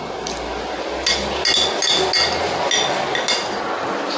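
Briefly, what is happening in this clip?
A spoon clinking and scraping against a plate while the last of the food is scooped up.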